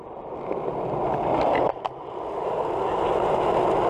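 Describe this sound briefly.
Skateboard wheels rolling over smooth concrete, a steady rumble heard close to the board that swells and fades.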